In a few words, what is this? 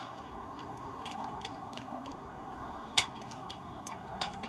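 bench vice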